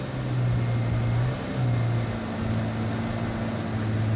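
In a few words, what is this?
outboard motor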